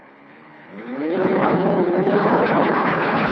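Mini quadcopter's Emax RS2205 2300kv brushless motors with 5040 props spooling up in a rising whine over about the first second, then running loud at high throttle. The sound cuts off suddenly near the end.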